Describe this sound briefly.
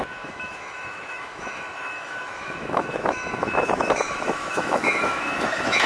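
A train coming up and passing on the tracks.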